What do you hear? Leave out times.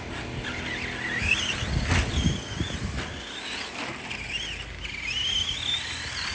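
Electric RC cars driving, their motors whining in a pitch that rises and falls with the throttle over a low rumble.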